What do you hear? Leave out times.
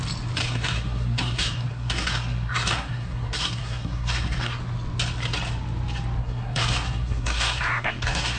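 Hand-tool work in stony soil.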